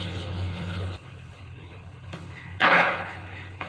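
A meat cleaver chopping once, hard, into a fish on a plastic cutting board: a single loud, sharp strike about two and a half seconds in with a short ringing tail. Before it, a fish is scraped in a stainless-steel sink, with faint light scraping over a low steady hum.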